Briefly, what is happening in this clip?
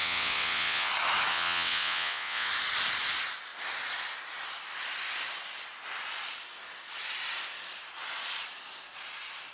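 LNER A3 Pacific 60103 Flying Scotsman blowing steam from its open cylinder drain cocks.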